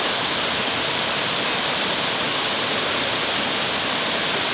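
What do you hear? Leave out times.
Shallow mountain stream rushing over a rocky riffle: a steady, unbroken rush of water.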